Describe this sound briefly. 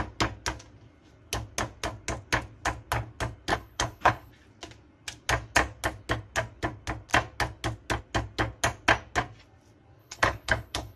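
Meat tenderizer pounding raw pork collar slices on a plastic cutting board to tenderize them.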